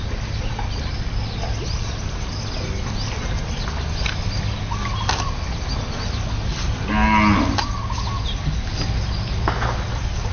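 A cow moos once, briefly, about seven seconds in, over a steady low background rumble.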